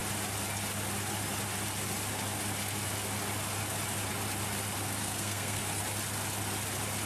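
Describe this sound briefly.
Multicrop thresher running steadily while threshing grain: a constant machine hum under a continuous dense rushing noise.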